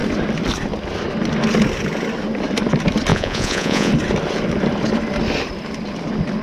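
Mountain bike rolling fast down a dirt singletrack: knobby tyres running over dirt and rock with the bike rattling, and sharp knocks over bumps, the strongest about two and a half seconds in.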